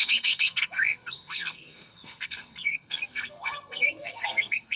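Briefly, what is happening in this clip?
Red-whiskered bulbul calling.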